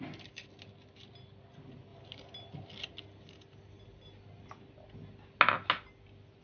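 Kitchen knife cutting a vegetable held in the hand, quick light strokes about three or four a second at the start. About five seconds in come two loud sharp knocks of the knife on a wooden cutting board.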